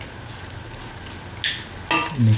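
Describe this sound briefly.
A spatula scraping and knocking against a steel pot while okra, winter melon, tomato and red chillies sauté in oil, over a steady sizzle.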